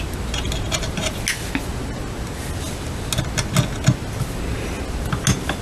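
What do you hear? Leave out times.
Small metal clicks and taps of a Tillotson carburetor and its throttle linkage being handled and hooked onto a chainsaw.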